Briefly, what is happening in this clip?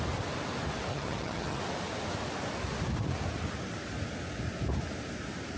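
Churning wake of a cruise ship rushing and hissing as a steady wash of water noise, with wind on the microphone.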